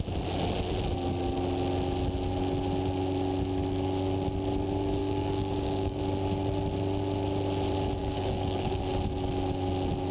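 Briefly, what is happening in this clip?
Motorcycle engine running steadily under wind rush.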